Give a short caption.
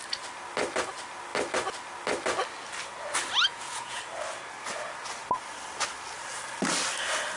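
Footsteps of a person hopping across artificial turf: a run of light thuds, mostly in quick pairs.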